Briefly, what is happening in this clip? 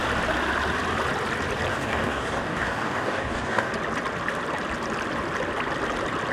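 Clear mountain stream flowing over rocks and small cascades: a steady, even splashing and trickling that never lets up.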